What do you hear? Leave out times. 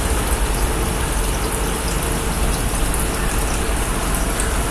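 Aquarium air bubbles rising in a stream and bursting at the water surface: a steady fizzing patter of many tiny pops over a steady low hum.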